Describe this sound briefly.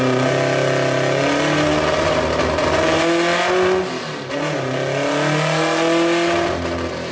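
Honda Civic EF four-door engine running a dyno pull on a nitromethane fuel mix, with the car driving the dyno rollers. The revs climb through the gears with brief drops at the shifts.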